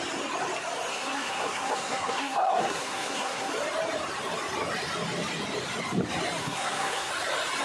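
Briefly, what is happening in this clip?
Steady rush of a waterfall pouring over rocks into a pool.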